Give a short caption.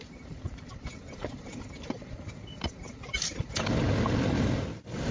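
Scattered light knocks and taps as a cardboard cake-pan box is handled and a crumb base is pressed into a square springform pan with a spatula.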